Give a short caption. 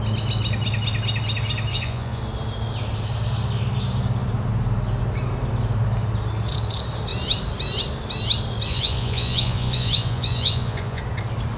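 Icterine warbler singing.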